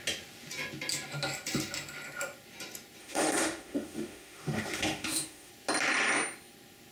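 Small metal hand tools and a steel nail set clinking and scraping against a bench vise while an eye is twisted into steel leader wire. Light clicks and taps at first, then three louder scraping clatters about three, four and a half and five and a half seconds in.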